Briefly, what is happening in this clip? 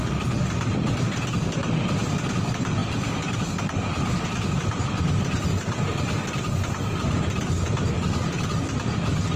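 Container freight train's flatcars rolling past close by: a loud, steady rumble of steel wheels on the rails with a clickety-clack over the rail joints, and a thin steady whine above it.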